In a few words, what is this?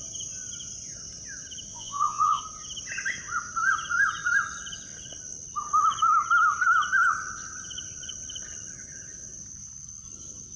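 birds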